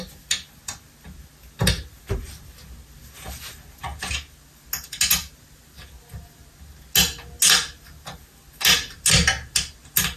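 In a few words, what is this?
hardware handling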